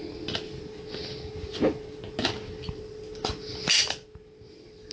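Kimel AP9 9mm pistol being handled: a handful of light clicks and knocks, with one sharper, louder click a little before four seconds in.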